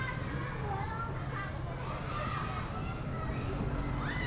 Fude St., Nangang Dist., Taipei City - The corner
School pupils are game sound with road noise, Rode NT4+Zoom H4n
台北市 (Taipei City), 中華民國, 6 March 2012, 13:24